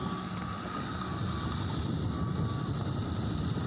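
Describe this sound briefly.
Diesel engines of heavy earthmoving machinery running steadily while trimming coal in a ship's hold.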